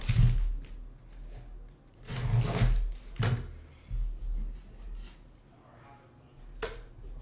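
Cardboard case box being handled and slid across a table: several short scraping rustles and knocks, then a sharp click about six and a half seconds in.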